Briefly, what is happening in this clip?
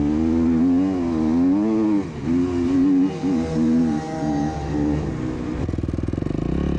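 KTM 250 SX-F dirt bike's single-cylinder four-stroke engine being ridden hard off-road, pulling up a steep hill climb.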